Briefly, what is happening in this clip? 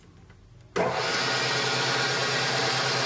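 Industrial machine sounds.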